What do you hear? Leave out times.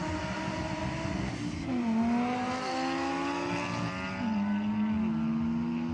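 Two race cars accelerating hard from a standing start down a drag strip. Their engines climb in pitch and drop sharply at each upshift, several gear changes in a row.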